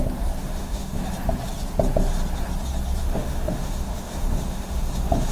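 Marker pen writing on a whiteboard: faint, irregular short squeaks and taps of the felt tip as letters are drawn.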